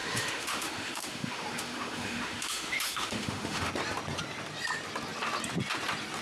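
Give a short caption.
Irregular sharp clicks and crackles of mylar drum-head film and pliers being handled while the film is pulled over the hoop.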